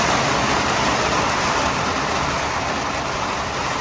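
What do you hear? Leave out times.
Heavy rain pouring on a Dodge Ram van's roof and windshield, heard from inside the van as a loud, steady rushing hiss.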